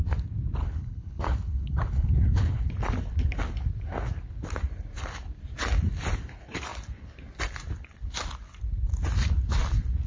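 Hiking footsteps crunching through dry fallen leaves on a dirt trail, at a steady walking pace of about two steps a second.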